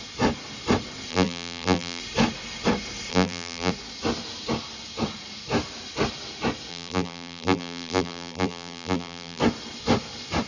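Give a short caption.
LMS Black 5 4-6-0 steam locomotive No. 45428 working a train.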